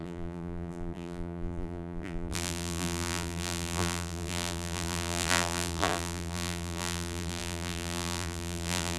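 Gloved hand mixing sliced raw pork with a red pepper paste marinade in a metal tray: a busy, irregular mixing noise that starts about two seconds in, after a quiet start with only a low steady hum.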